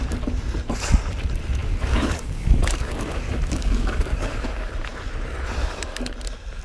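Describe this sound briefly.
Mountain bike riding fast over a dirt forest singletrack: wind rumbling on the microphone, and tyres rolling and rattling over the trail.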